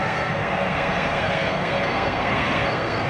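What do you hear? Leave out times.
Boeing 767 airliner's twin jet engines running at taxi power as it rolls slowly past.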